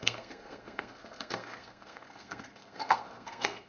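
A small cardboard box handled and opened by hand: scattered light taps, scrapes and rustling of card, with a sharp click near the end as the box end is pried open.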